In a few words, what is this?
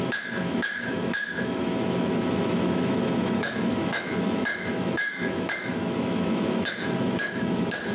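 forging hammer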